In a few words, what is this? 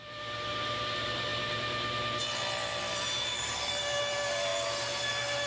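thickness planer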